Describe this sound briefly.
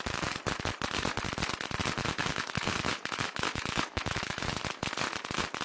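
A Dominator USA T736 8,000-count firecracker roll going off, its bangs coming so fast that they merge into one loud, unbroken crackle with no pauses.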